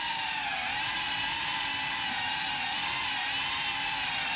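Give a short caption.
FPV quadcopter's electric motors and propellers whining steadily, several pitches wavering up and down together with the throttle.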